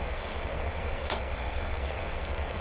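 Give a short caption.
Budgies pecking and cracking seeds at a seed dish: faint, irregular clicks, sometimes a few in quick succession.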